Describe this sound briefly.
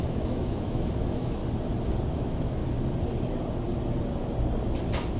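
Tokyo Metro 05 series subway car heard from inside, rolling slowly along a station platform as it brakes to a stop: a steady low rumble of wheels and running gear.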